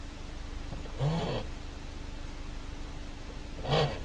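Two short, low vocal sounds, one about a second in and a briefer one near the end, over a faint steady hum.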